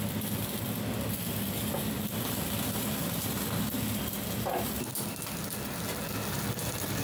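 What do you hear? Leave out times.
Marinated whole chicken sizzling as it roasts on a wire stand directly over a gas burner flame, a steady sizzle with the burner's rush beneath it and a few short crackles and pops.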